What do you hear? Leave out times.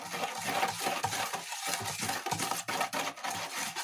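Spoon stirring and scraping quickly around a stainless steel bowl, mixing a runny batter base of milk and sugar as the sugar is dissolved. The scraping is continuous, with a few short breaks.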